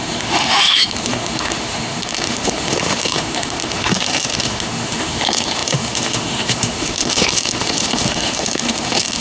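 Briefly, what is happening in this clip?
Small birds feeding: frequent light taps and pecks, with short squeaky chirps a few times.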